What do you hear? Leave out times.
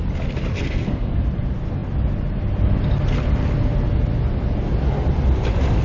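Steady low rumble of wind and road noise on a camera riding along on a moving bicycle.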